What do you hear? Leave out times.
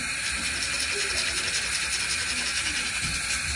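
Tap water running steadily into a bathroom sink during toothbrushing.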